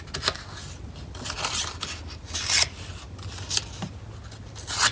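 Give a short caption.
Painted paper being handled and torn by hand: soft, irregular rustles and crisp snaps, with a few longer rasping rips.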